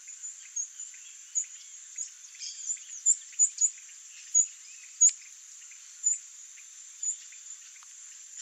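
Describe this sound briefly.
A steady, high-pitched insect chorus.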